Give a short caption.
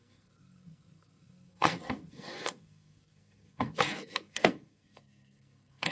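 Metal slide carriage being pushed along its linear guide rails toward a limit switch: four short bursts of rattling and clacking, over a faint low hum.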